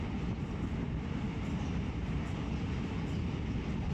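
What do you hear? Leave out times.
Passenger train running through a rail tunnel, heard from an open coach door: a steady, loud rumble of wheels on track.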